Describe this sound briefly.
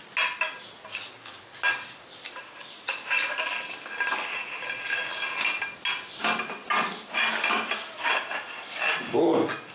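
Steel gearbox main shaft and a long steel rod clinking and scraping against each other and the cast-iron housing of a U-445 tractor gearbox as the shaft is test-fitted: a run of sharp metallic clicks with brief ringing.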